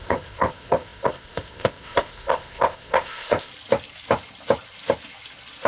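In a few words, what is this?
knife chopping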